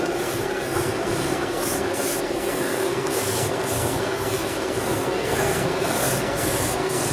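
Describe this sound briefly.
SINAJET vertical inkjet cutter plotter running, its servo-driven carriage travelling along the rail over the paper. A steady hum runs throughout under a dense, irregular patter of short ticks from the moving head.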